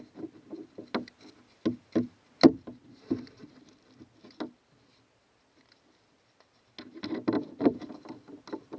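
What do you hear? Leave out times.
Small locking pliers working a through-hull bolt and nut of a trolling-motor mount: irregular sharp metal clicks, scrapes and rubbing in bursts.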